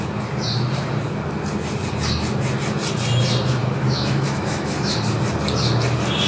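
A hand rolling and shaping balls of bread dough on a wooden board: faint, quick rubbing strokes that come thickest in the middle of the stretch, over a low steady hum.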